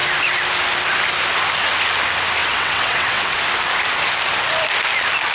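Steady hiss of a leafy woodland with a few faint, short rising bird chirps, more of them near the end.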